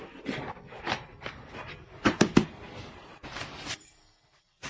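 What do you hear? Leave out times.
Close-up handling of a padded toiletry bag and its contents.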